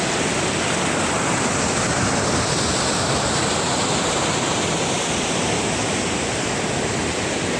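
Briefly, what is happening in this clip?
Ocean surf: waves breaking and washing ashore in a steady rush.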